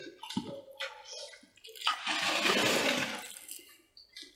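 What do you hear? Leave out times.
Close-up eating sounds: wet chewing and fingers mixing rice and pork ribs on plates, in irregular short bursts.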